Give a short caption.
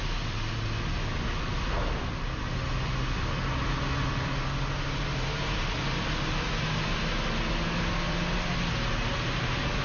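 Ford Ka race car's engine heard from inside the stripped cabin, revving up and down through the gears at racing speed, over steady tyre and road noise on wet tarmac.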